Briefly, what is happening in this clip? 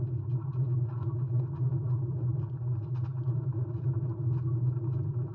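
A steady, loud low rumbling drone with a constant deep hum, and faint scattered crackling ticks over it.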